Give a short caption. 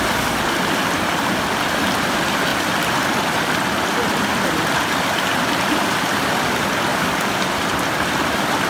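Shallow, fast-flowing mountain river rushing steadily over stones and small rapids.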